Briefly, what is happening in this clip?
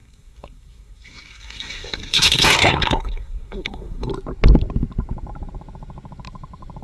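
Muffled underwater sound picked up by a submerged camera.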